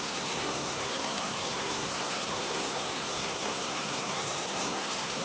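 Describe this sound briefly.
A steady rain-like hiss that stays even and unchanging throughout, with no speech over it.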